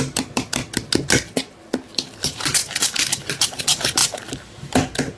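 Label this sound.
spoon in pot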